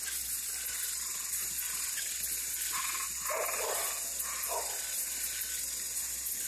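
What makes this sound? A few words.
frogs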